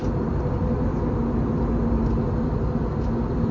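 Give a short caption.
Steady in-flight cabin noise of an Airbus A320-214 during descent, heard from a window seat: the constant rush and rumble of air and its CFM56-5B turbofan engines, with a steady low hum running through it.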